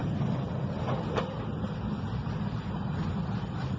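Freight train wagons rolling past on the rails: a steady low rumble with wheel clicks over the rail joints, one sharper click about one and a half seconds in, easing slightly as the caboose at the tail moves away.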